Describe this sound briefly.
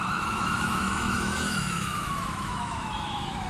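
Emergency-vehicle siren wailing in slow cycles.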